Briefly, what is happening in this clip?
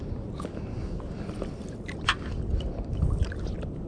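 Water sloshing and wind on the microphone, with several sharp clicks and taps from tackle being handled while a speckled trout is unhooked.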